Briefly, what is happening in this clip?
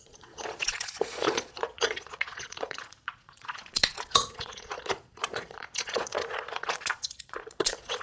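Close-miked chewing of cheese tteokbokki (chewy rice cakes and fish cake in gochujang sauce): wet mouth sounds with many irregular clicks.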